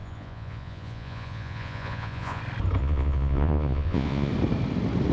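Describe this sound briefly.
Single-cylinder GY6 150cc scooter engine running, in cut-together riding clips.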